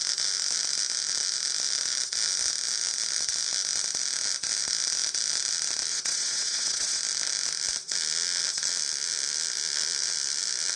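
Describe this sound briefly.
MIG (GMAW) welding arc on a wheel rim.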